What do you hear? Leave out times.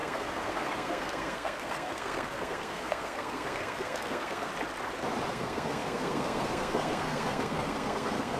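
Small rocky creek running over stones in shallow riffles: a steady rushing of water.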